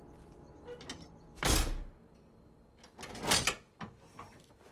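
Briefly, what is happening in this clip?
Cellar hatch door being moved.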